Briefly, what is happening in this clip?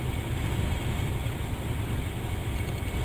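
Diesel locomotive engine running steadily with a low rumble as it moves slowly over pointwork.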